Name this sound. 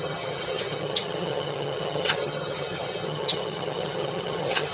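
medical laser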